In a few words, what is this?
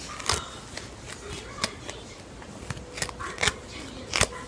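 hair handling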